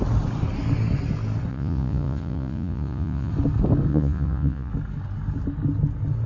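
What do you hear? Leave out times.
EGO SNT2100 cordless single-stage snow blower running at full throttle through heavy, wet snow, its motor and auger giving a steady hum.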